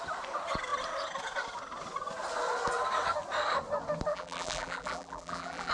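A flock of white Lohmann Sandy laying hens clucking in their house, with many short overlapping calls and a louder, lower call near the end.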